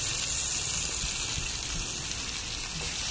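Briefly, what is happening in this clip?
Tomato slices going into hot oil in a large wok-style pan, sizzling loudly.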